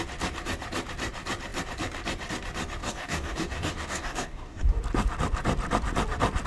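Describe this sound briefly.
Fresh tomatoes being grated on a metal box grater into a pan: long runs of rapid, even rasping strokes, broken by a few short pauses.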